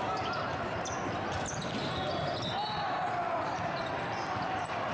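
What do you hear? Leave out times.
Din of volleyball play in a large echoing hall: many voices calling and shouting, with volleyballs being struck.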